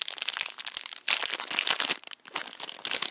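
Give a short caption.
Clear cellophane wrapper crinkling in quick irregular bursts as fingers pry it open and pull out a pack of memo pads.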